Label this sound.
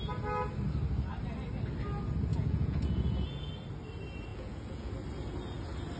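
vehicle horn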